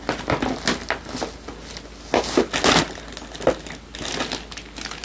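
Clear cellophane gift wrapping crinkling as hands dig into a gift bag and pull out wrapped treats, in irregular crackles that are loudest around the middle.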